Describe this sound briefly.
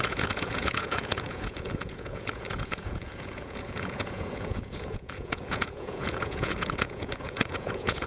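A dog team pulling a wheeled rig at a run over a snow-covered dirt road: a steady crunching and rattling from the wheels and the moving team.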